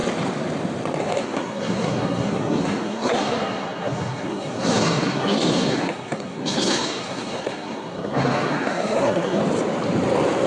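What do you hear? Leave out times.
Skateboard wheels rolling over a hard floor, broken many times by sharp clacks of the board popping and landing tricks.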